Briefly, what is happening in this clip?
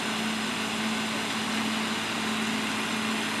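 New Holland TM135 tractor's diesel engine running steadily under load while it pulls and drives a power harrow and seed drill across tilled ground.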